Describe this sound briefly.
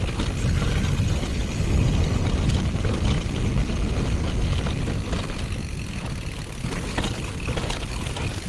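Mountain bike riding fast down a grassy dirt trail: a steady rumble of wind on the camera's microphone and of tyres on the ground, with scattered clicks and rattles from the bike.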